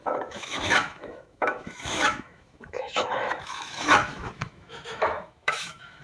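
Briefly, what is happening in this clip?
Steel spatula scraping and smoothing gypsum plaster on a window reveal in repeated, irregular short strokes.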